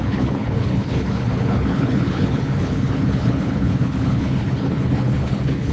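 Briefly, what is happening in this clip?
Roller coaster train running along its steel track, heard from on board the front car: a loud, steady rumble and clatter of wheels on the rails.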